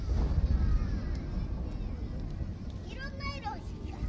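Deep boom of a large aerial firework shell bursting, heaviest in the first second and a half and slowly dying away. Spectators' voices follow near the end.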